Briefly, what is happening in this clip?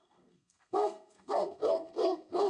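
Tibetan Mastiff barking aggressively.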